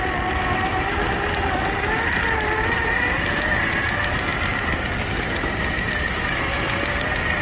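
Stock brushed electric motor and gear drivetrain of a Traxxas TRX-4 1/10 scale RC crawler whining as it crawls over rock, the pitch wavering up and down with the throttle.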